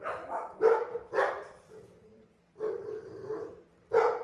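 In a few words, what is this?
dog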